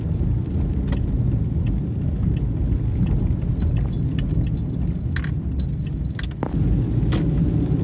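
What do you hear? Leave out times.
A car driving on a wet road in rain: a steady low rumble of road and wind noise.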